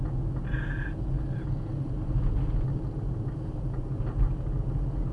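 Steady low rumble of a car's engine and road noise, heard inside the cabin while driving. A short tone sounds about half a second in.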